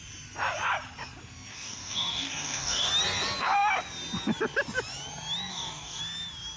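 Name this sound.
dog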